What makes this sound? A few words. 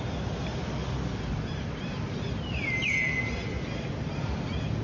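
bird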